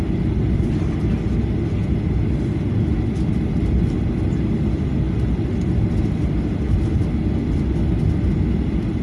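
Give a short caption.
Cabin noise of a Boeing 737-800 taxiing, heard from a seat over the wing: a steady low rumble of the engines at low thrust and the wheels rolling on the taxiway.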